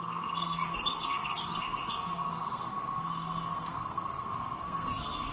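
Chorus of 13-year periodical cicadas of the Great Southern Brood: a steady, even drone at one pitch. A songbird sings short, stepped, falling phrases over it, twice.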